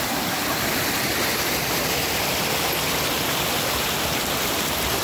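Small forest creek running full after recent rains, a steady rush of flowing water.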